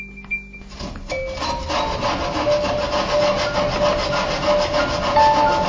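Back saw cutting into a block of limewood, steady back-and-forth strokes starting about half a second in.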